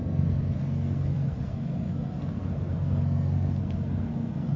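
Boat engine running steadily, a low, even droning hum.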